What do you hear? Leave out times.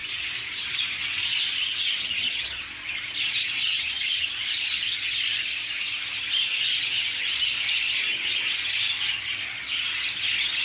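Many caged pet birds chattering and squawking together, a dense, continuous din of overlapping high-pitched calls. A faint steady hum runs underneath.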